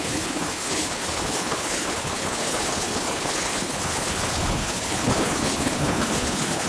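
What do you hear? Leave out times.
Heavy rain pouring steadily in a thunderstorm.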